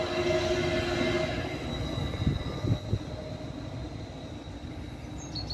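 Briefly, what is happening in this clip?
Greater Anglia Class 755 train pulling away from the platform.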